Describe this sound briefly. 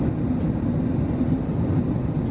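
Steady cabin roar inside an Airbus A380 in flight, heard from a window seat over the wing. It is the even rush of airflow and the Rolls-Royce Trent 900 engines, deep and unchanging.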